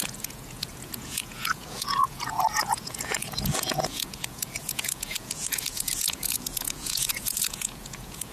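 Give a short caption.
Close-miked liquid and glass sounds as tea runs between a paper carton and a bird-shaped glass.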